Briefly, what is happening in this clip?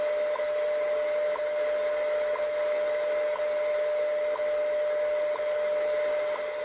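WWV time signal station on 25 MHz heard through a shortwave receiver's speaker.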